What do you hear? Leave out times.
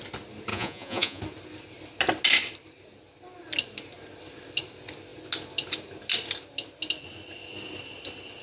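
Boiled peanuts in their shells clicking and rattling against a stainless steel frying pan as a spatula stirs them.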